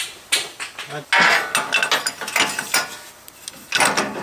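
Socket wrench ratcheting in short runs of fast clicks, as nuts are run down onto the bolts of a recovery-board mount on a metal bed rack.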